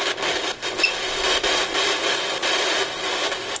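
Steady static hiss with faint crackles, played from a ghost-hunting phone app.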